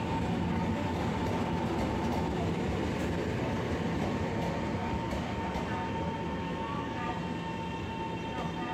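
Taiwan Railway EMU900 electric commuter train rolling past at low speed: steady running noise of wheels on rail, with a steady high hum from its traction equipment. The sound eases a little toward the end as the train moves off.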